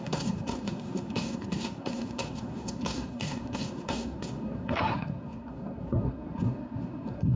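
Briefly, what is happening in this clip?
A deck of tarot cards being shuffled by hand.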